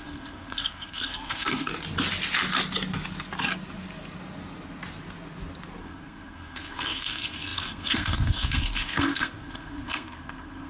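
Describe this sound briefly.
Hands handling cardboard hang tags and black Lycra cycling shorts: irregular spells of paper and fabric rustling and crinkling, the last one ending with a sharp tap.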